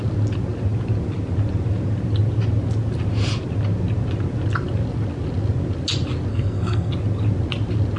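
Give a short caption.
Close-up chewing of a mouthful of Xxtra Flamin' Hot Cheeto taco bowl, with scattered short crisp crunches and mouth clicks over a steady low hum.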